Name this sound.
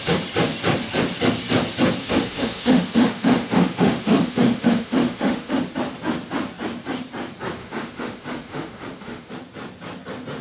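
steam locomotive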